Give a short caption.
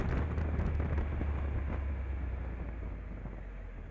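Touring motorcycle riding through town, its engine rumbling under wind noise on the helmet microphone.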